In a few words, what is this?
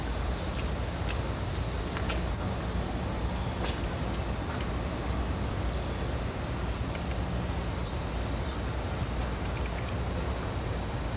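insect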